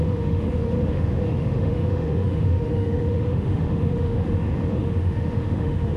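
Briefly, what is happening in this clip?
Cabin noise inside an Airbus A320 on approach: a steady rumble of airflow and its IAE V2500 turbofan engines, with a constant hum tone held throughout.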